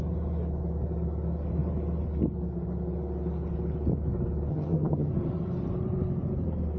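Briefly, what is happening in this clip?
Small fishing boat's engine running steadily under way, with water washing along the hull.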